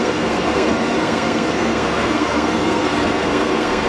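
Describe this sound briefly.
Stand mixer's motor running at high speed.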